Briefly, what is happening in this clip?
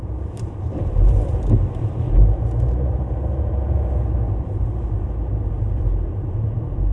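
Low, steady rumble of a car driving.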